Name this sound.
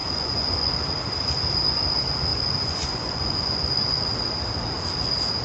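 insect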